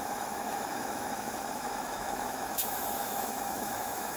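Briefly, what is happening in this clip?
Live-steam gas-fired model tank locomotive standing in steam, giving a steady hiss from its burner and steam.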